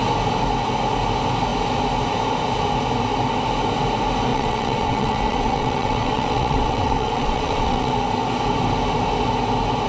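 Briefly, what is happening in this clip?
T-45 Goshawk jet trainer in low-level flight: the steady drone of its turbofan engine mixed with rushing air. It is loud and unchanging, with its strongest part in a mid-pitched hum.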